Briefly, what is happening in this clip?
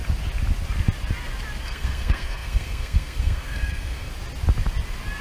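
Footfalls of cross-country runners on grass as a pack passes, heard as low, irregular thuds.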